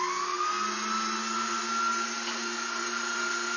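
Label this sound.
tomato strainer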